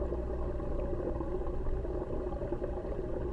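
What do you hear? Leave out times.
Air bubbles from an aquarium's aeration, heard with the microphone underwater in the tank: a continuous bubbling and gurgling over a low hum.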